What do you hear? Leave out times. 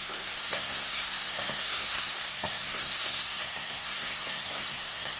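Sliced onions and green chillies sizzling in oil in a nonstick pan on medium heat, with a steady hiss. A wooden spatula stirs them, with small scrapes and taps against the pan now and then.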